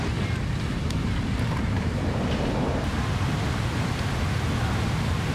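Steady rushing roar of ocean surf breaking, an even noise without pauses.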